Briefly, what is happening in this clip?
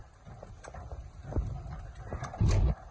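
Low rumble of a car's cabin while driving on a snowy street, with irregular thumps and clicks.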